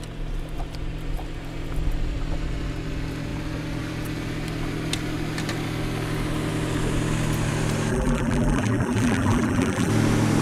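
Boat's outboard motor running steadily at trolling speed, a low drone that grows louder through the second half, with a few faint clicks of handling.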